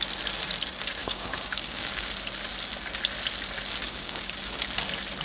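Apple fritters frying in shallow oil in a skillet: a faint, steady sizzle with scattered small crackles.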